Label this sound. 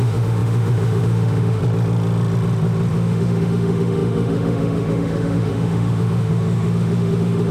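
engine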